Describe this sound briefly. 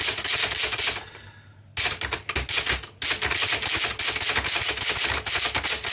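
1958 Adler Special manual typewriter being typed on: a fast, steady run of key strikes, the typebars hitting the paper on the platen, broken by several short pauses.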